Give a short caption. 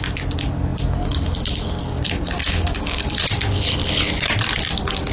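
Clear plastic bag crinkling and crackling as it is peeled open by hand.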